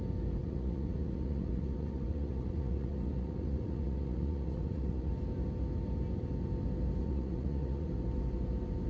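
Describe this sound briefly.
Steady cabin roar of an Airbus A320neo in flight: its Pratt & Whitney PW1100G geared turbofan engines and the rush of air over the fuselage, heard from inside near the wing. A steady tone runs through the roar and fades somewhat in the later part.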